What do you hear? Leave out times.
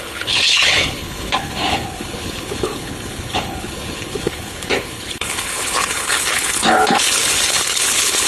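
Scrambled eggs sizzling in a large iron kadai while a metal ladle and spatula scrape and knock against the pan.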